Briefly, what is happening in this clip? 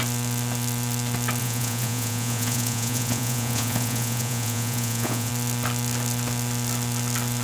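Steady electrical hum with a faint hiss. A few faint small clicks come through it, from the screwdriver working screws into the metal drive caddy.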